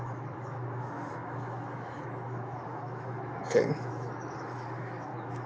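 Steady low hum from an open Dixie Narco 501E soda vending machine, running on mains power while its service menu is being scrolled through. A man says "okay" about three and a half seconds in.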